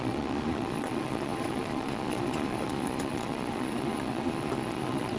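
Small screwdriver working a screw into a laptop's drive caddy: a few faint metallic ticks and one sharp click about half a second in, over a steady low hum.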